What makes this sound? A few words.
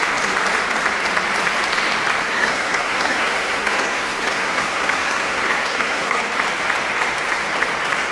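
applause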